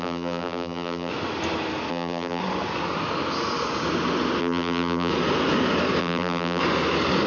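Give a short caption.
Street traffic as a Seagrave fire engine approaches and passes close, growing louder.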